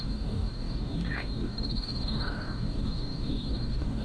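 Crickets chirping steadily, a continuous trilling night ambience, with one short soft sound about one and a half seconds in.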